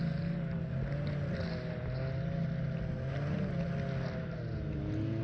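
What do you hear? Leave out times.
Ski-Doo Expedition SE snowmobile's 900 ACE Turbo three-cylinder four-stroke engine running under load while riding. Its pitch rises and falls with the throttle.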